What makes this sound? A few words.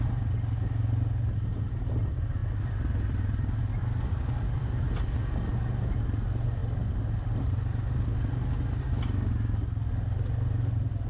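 ATV engine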